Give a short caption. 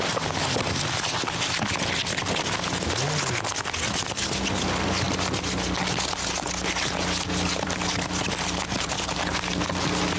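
Dense, continuous crackling and clattering of recyclable packaging waste being handled and played as improvised instruments.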